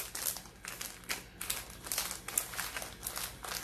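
Clear plastic packaging bags crinkling and rustling in irregular bursts as bagged silicone watch straps are handled and set down, over a faint steady low hum.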